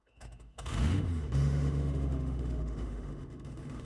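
An engine comes in under a second in, rises briefly in pitch, then runs steadily.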